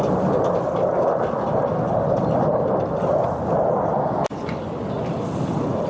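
Military jet aircraft flying overhead: a steady low rumble, with a brief dropout about four and a half seconds in.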